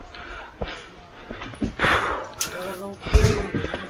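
Indistinct voices of people talking nearby, with a few low thumps, the loudest about three and a half seconds in.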